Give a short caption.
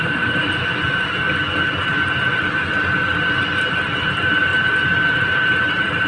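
A small fan motor running steadily: an even whir with a steady high whine over it.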